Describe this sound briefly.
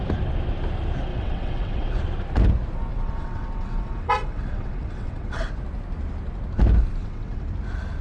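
Car driving with a steady engine and road rumble.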